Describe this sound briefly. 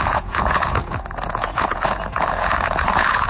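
Strong wind gusting across the microphone while spray blown back up from a reverse waterfall spatters against the camera in quick, irregular taps.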